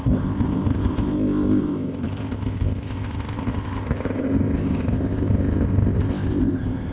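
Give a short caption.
Dirt bike engine running, its revs rising and falling.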